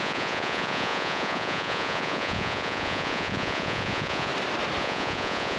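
Steady rushing noise with wind buffeting the microphone, the low buffets coming and going from about halfway through.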